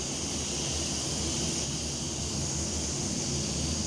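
Handheld compressed-air drying blower hissing steadily, blowing air across freshly sprayed waterborne basecoat to dry out the water before clear coat.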